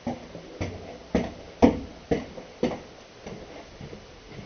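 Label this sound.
footsteps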